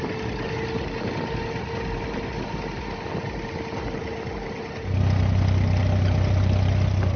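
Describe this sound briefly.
Abra water-taxi engines running steadily at the dock.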